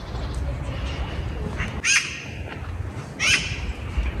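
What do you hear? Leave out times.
A bird calling outdoors: three short calls.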